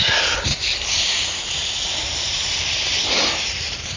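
Garden hose spray nozzle spraying water onto the soil and plants of a vegetable bed: a steady hiss, loudest with a short burst at the very start and swelling again briefly about three and a half seconds in.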